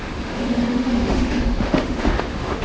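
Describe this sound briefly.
Mountain bike descending a dirt forest trail: knobby tyres rumbling on soil and roots, the bike rattling and knocking over bumps, with wind buffeting the chest-mounted microphone.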